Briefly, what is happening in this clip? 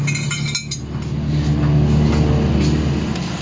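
A motor running steadily with a low, even hum, mixed with indistinct voices and a few light clicks of handling.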